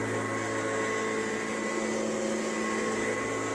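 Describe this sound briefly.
1978 Kirby Classic III upright vacuum cleaner, fitted with a Lexan fan and a four-row brush roll, switched on and running steadily while it is pushed over a rug.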